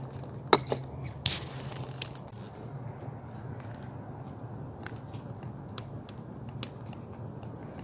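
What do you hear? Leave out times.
Handling noise.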